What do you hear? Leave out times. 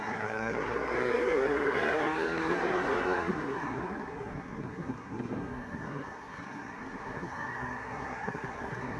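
Honda Sonic 125 motorcycle with a swapped-in 150 cc single-cylinder engine, ridden hard on a track. The engine note climbs steeply in pitch and drops back at gear changes, in three loud surges with quieter running between them.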